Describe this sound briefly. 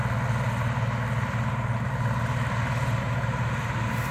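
Bizon Z040 combine harvester running steadily as it harvests, with a constant low tone under an even mechanical noise.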